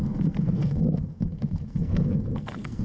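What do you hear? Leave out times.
Footsteps crunching on loose rock and gravel, with the rattle and knock of mountain bikes being pushed uphill over stony ground: a continuous run of irregular clatter.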